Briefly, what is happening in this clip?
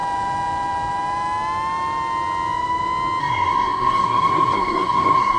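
FPV quadcopter's motors and propellers whining in a steady, high pitch.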